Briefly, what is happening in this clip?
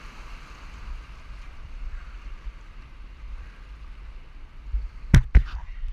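Rushing whitewater of a river in flood, heard close up from a kayak running rapids, over a steady low rumble.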